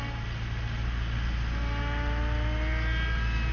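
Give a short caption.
A ride-on lawn tractor's engine running steadily while mowing, loud and low. Over it.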